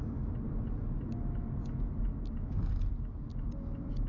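Steady road and engine rumble of a moving car, heard from inside the cabin. From about a second in, light clicks come at about two a second.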